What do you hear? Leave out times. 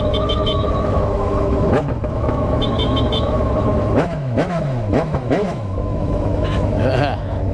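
Kawasaki Z900RS inline-four engine heard from the rider's seat while riding in traffic.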